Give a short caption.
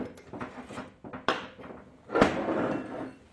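Metal scraping and clinking as a large intake valve is worked out of its guide in a Willys F-head cylinder head and the parts are handled.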